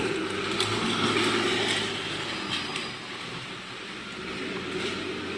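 Diesel engine of a John Deere backhoe loader running steadily, easing off a little in the middle and picking up again near the end.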